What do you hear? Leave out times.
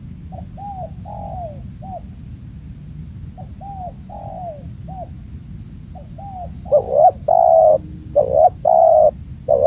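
Spotted dove cooing: a few faint coos early.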